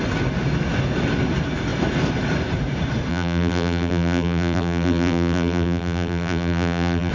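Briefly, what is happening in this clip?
A train running slowly along the track with a steady low rumble.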